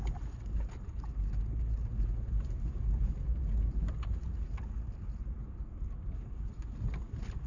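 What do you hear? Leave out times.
Car driving over a rough dirt track, heard from inside the cabin: a steady low rumble of tyres and engine, with occasional light clicks and rattles.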